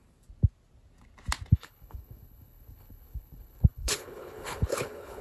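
Handling noise: a few soft low thumps and faint clicks as a plastic pump bottle and a packet are held and shifted in the hand. About three and a half seconds in, a steady hiss with a faint hum starts abruptly.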